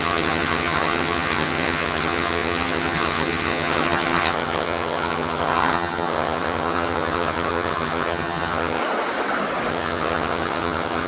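Shallow creek water running steadily around horses standing in the stream.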